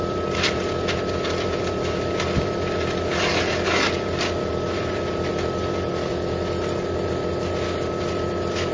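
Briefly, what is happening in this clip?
Steady mechanical hum with a constant high whine, with scattered crinkles and rustles of masking paper and tape being handled as it is laid over a pickup tailgate.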